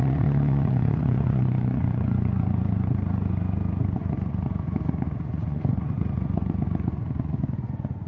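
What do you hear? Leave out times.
Yamaha XSR155's single-cylinder engine under way.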